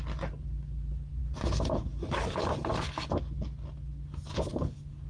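Paper and cardboard record sleeves and album jacket being handled: scattered rustles and light taps, heaviest from about one and a half seconds in, over a steady low hum.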